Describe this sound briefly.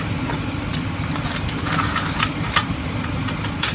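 Plastic LEGO Technic pieces clicking as pins and beams are pressed into a model truck chassis: scattered sharp clicks over a faint low hum.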